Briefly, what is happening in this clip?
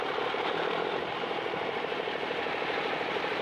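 The Cummins N14 inline-six diesel of a 2001 International 9400i dump truck running.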